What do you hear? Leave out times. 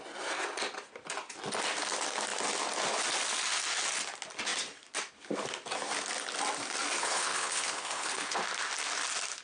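Cardboard LEGO box being opened and plastic parts bags crinkling and rustling as they are pulled out and set down, with small knocks of handling.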